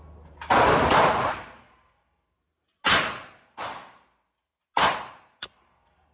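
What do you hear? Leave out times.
Glock 43 9mm pistol fired at a slow, irregular pace: about eight sharp shots, each trailing a short echo in an indoor range, a couple of them fainter than the rest.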